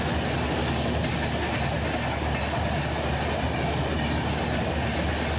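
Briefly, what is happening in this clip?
Express passenger train passing close at speed, about 110 km/h: a loud steady rush and clatter of coach wheels and bogies on the rails.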